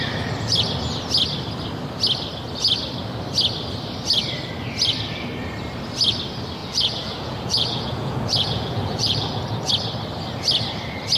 The noise of cars IS more striking these days. What a quiet Thursday morning on the balcony.
Sony PCM D-100